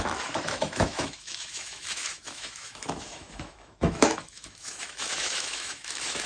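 Paper crinkling and rustling as a paper-wrapped package is handled and pulled from a cardboard advent calendar box, with small clicks and one sharp knock about halfway through.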